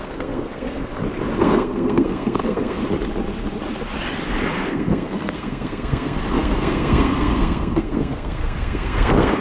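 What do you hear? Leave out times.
A snowboard sliding and scraping over hard-packed groomed snow, with wind rushing over the body-mounted camera's microphone; the scraping swells several times as the board turns.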